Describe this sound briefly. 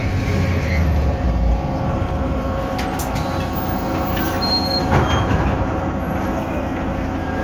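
Cabin of a VMZ-5298.01 Avangard trolleybus under way: the steady hum and whine of its electric drive over road rumble.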